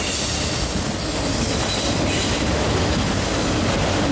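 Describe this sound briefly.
A long string of autorack freight cars rolling past close by: a steady rumble and rattle of steel wheels on rail.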